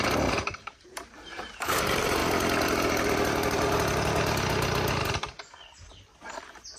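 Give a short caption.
Petrol leaf blower's small engine running at high speed in two stretches, with a short drop in between.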